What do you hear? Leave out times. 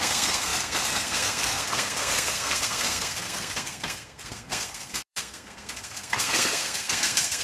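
Fabric rubbing against the microphone of a hand-held camera during walking.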